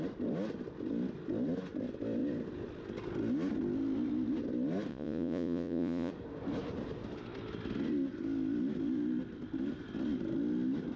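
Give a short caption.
Enduro dirt bike engine being ridden hard, its revs rising and falling constantly with the throttle and gear changes, with occasional clatter.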